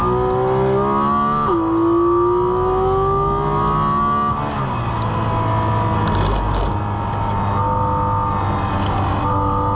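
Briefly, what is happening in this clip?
Porsche 718 Cayman GT4 RS's 4.0-litre naturally aspirated flat-six under hard track driving, heard from inside the cabin.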